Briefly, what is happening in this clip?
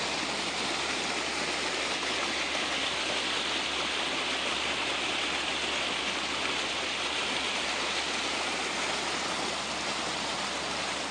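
Steady, loud rushing and splashing of a 12-inch stream of pumped water gushing out of a corrugated pipe outlet and tumbling into the flooded impoundment.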